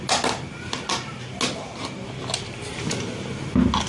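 Box-cutter blade slitting the seal on a cardboard phone box: scattered short scratches and clicks as the blade catches and drags, with two duller knocks near the end.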